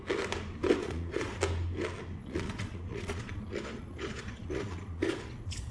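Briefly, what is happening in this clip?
Crunching and chewing of blue Takis rolled corn tortilla chips, bitten off and chewed in three spells of rapid, sharp crunches.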